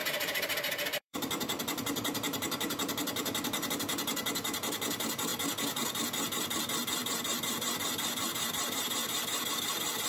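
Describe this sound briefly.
Metal lathe turning a boring bar that cuts the bore of a rusty iron cylinder casting.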